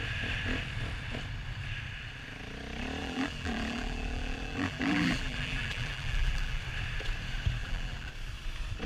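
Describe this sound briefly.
Husqvarna FE 250 four-stroke single-cylinder enduro bike engine heard from the rider's helmet, revving up in rising sweeps and easing off again and again as the bike accelerates along a dirt track.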